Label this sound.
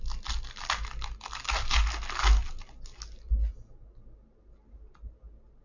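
foil wrapper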